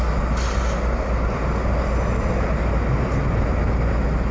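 Steady low rumble of a diesel freight train running at a distance, with a brief hiss about half a second in.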